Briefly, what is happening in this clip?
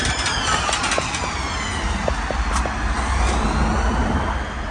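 Emergency-vehicle siren wailing.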